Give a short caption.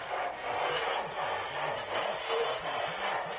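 G-scale LGB model train running on the layout: a steady mechanical whir and rumble of motor, gears and wheels on the track.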